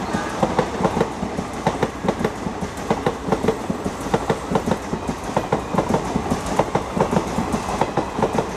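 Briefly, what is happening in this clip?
Indian Railways passenger coaches running past close by, their wheels clattering in a quick, steady clickety-clack.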